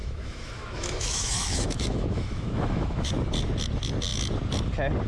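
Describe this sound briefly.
Wind buffeting the microphone, a steady low rumble, with four short runs of rapid high-pitched clicking.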